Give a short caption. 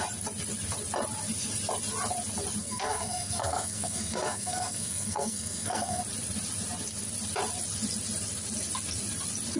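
Shrimp and scallops sizzling in butter in a nonstick frying pan, with a spatula scraping and tapping the pan at irregular moments as they are stirred.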